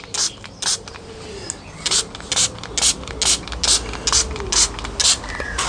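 Hand pump spray bottle squirting water onto a balsa sheet in a quick run of short hissing sprays, about two a second, dampening the outside of the wood so its fibres swell and it bends round a former.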